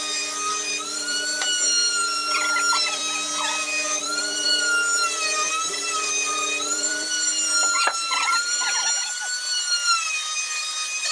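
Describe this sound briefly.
Handheld electric power tool cutting timber.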